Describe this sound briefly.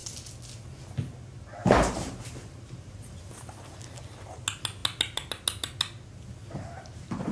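Kittens playing with tossed toys on a wooden floor.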